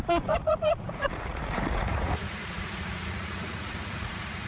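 Steady, even hiss of falling water that takes over about halfway through, after a short burst of voice at the start.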